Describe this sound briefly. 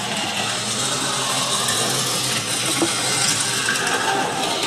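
Z scale model locomotive on a Rokuhan shorty chassis running along the track: the faint, steady whirr of its tiny motor and wheels, with a few light clicks.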